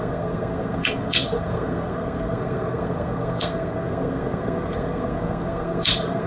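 Diamond painting drill pen tapping as rhinestones are picked up and pressed onto the canvas: four sharp clicks at uneven intervals, over a faint steady hum.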